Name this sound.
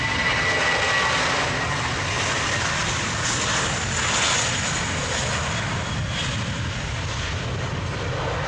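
jet airliner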